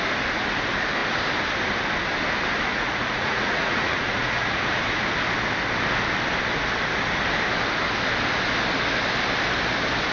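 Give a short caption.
Steady rushing wind noise from air flowing past a glider's onboard camera in flight.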